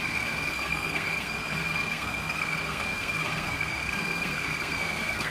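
Food processor motor running steadily with a high whine as it grinds beef and pork into mince, then switched off about five and a half seconds in, the whine falling away as the blade spins down.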